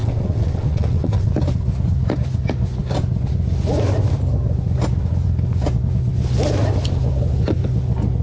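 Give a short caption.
Arctic Cat M7 snowmobile's Suzuki 700 two-stroke twin engine running while the sled is ridden.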